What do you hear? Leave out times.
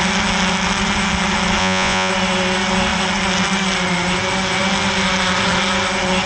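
Walkera QR X350 quadcopter's four brushless motors and propellers buzzing steadily in flight, heard close up from on board.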